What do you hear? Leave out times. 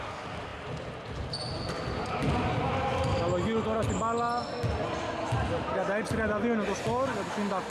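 Basketball bouncing on a hardwood gym floor, dribbled repeatedly, with players' voices on court and short high squeaks from shoes on the floor.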